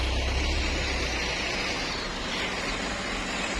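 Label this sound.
truck engine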